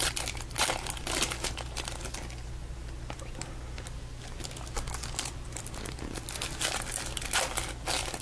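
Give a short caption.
Foil trading-card pack wrappers crinkling and tearing as packs are ripped open by hand, with cards slid and shuffled in between.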